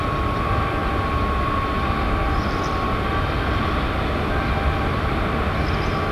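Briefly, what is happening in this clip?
Steady shipyard machinery drone.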